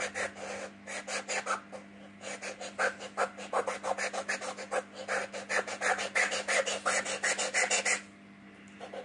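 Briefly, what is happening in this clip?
Felt-tip marker scrubbing back and forth on paper, colouring in a letter in fast scratchy strokes.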